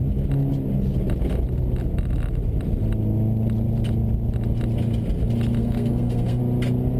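Subaru rally car at speed on a snowy gravel stage, heard from inside the cabin: the flat-four engine pulls hard, its note shifting in steps about three seconds in and again near six seconds, over a steady low road rumble with frequent sharp clicks of gravel and stones striking the car and cabin rattles.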